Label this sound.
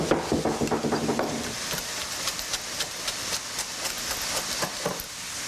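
knife chopping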